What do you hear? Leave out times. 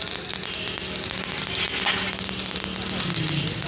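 Stick arc welding on steel angle iron: the arc crackling and sputtering steadily with frequent sharp pops, over a steady low hum.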